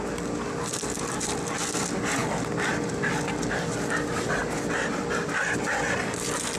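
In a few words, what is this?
dog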